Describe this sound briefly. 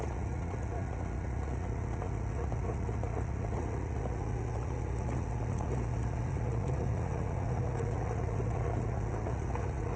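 A motor vehicle's engine running steadily at a low, even pitch.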